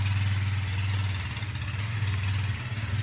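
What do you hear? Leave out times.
An engine running at idle.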